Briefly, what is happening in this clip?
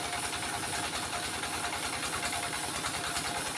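Single-cylinder stationary diesel engine running steadily, driving a sawmill's circular saw as waru logs are fed through and cut.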